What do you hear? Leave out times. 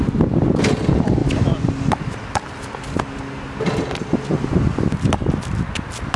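A basketball bouncing on an outdoor hard court and sneaker footsteps as a player dribbles and runs in to jump for a dunk, heard as a string of sharp knocks. A steady low hum runs underneath.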